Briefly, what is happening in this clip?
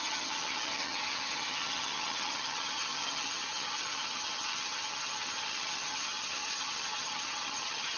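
Homemade band sawmill running steadily, its blade sawing lengthwise through a large mahogany log on the carriage.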